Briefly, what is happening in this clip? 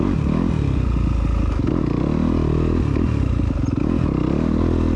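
Off-road motorcycle engine being ridden along a trail, its revs rising and falling again and again with the throttle, with rattling from the bike over the rough ground.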